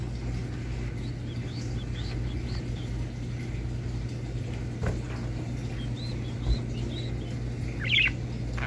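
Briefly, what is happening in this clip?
Budgerigars giving a few short, sharp chirps and some faint warbling chatter.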